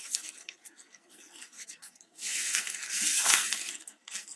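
Plastic basket-weaving wire rustling and clicking as strands are handled and knotted, then a long strand is pulled quickly through the weave with a loud, steady swish lasting about a second and a half, ending near the end.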